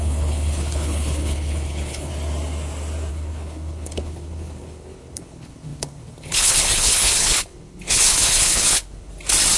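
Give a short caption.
Mechanical working noise around a truck's chassis linkage.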